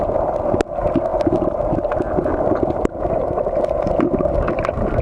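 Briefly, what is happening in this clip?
Muffled underwater sound picked up by a camera held below the surface: a steady hum with scattered clicks and crackles throughout.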